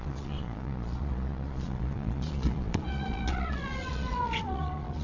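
A metal-framed glass door being pulled open: a sharp click of the latch, then a long hinge creak of about two seconds that slides slowly down in pitch.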